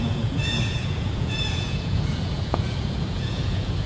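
Short high-pitched animal calls repeated three times, about one every 0.8 seconds, in the first two seconds, over a steady low rumble. There is a single faint click a little before three seconds in.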